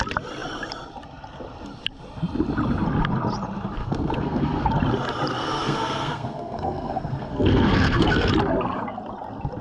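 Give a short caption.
A scuba diver breathing through a regulator underwater.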